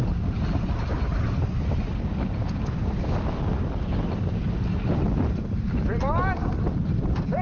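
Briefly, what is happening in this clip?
Wind buffeting the microphone over the rush of water along the hull of a heeled sailboat under way.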